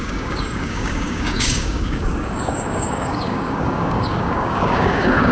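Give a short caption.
Articulated city transit bus driving past, its engine and road noise growing louder as it comes close.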